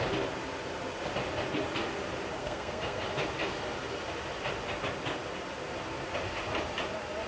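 Enoden 500-series electric train running along the track, a steady rumble with wheels clicking over rail joints in pairs every second or two.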